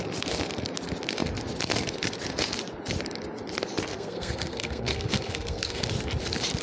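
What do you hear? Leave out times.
Clear plastic bag and white tissue paper crinkling and rustling as a wrapped gift is pulled out and unwrapped by hand: a continuous stream of small crackles.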